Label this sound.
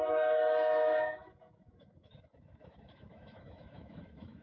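train horn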